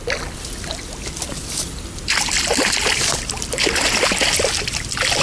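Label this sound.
fish splashing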